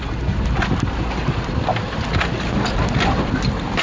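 Four-wheel-drive vehicle jolting over a rough dirt trail: a steady low rumble with scattered knocks and rattles from the bumps.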